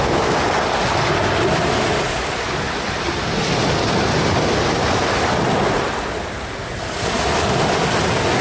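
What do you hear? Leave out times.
Small sea waves breaking and washing up the shore.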